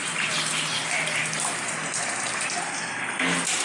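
Water pattering and trickling steadily, with scattered small drips, and one sudden loud knock near the end.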